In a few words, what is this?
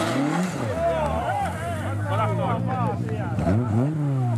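rally car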